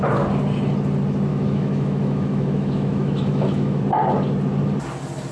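Steady low hum with two sharp knocks as a wire hamster cage is handled, the second knock the loudest. Near the end the hum stops and a fainter, even hiss takes over.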